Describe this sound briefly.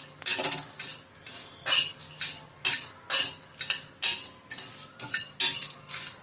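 Metal spatula scraping and clacking against a small metal kadhai while stirring whole spices being dry-roasted.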